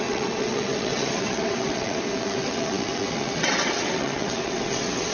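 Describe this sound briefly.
Repkon rim roller machine running as it rolls a wheel rim.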